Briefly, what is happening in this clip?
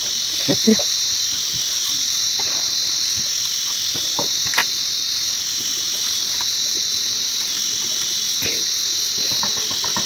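A steady, high-pitched chorus of insects chirring, with a few faint knocks and taps.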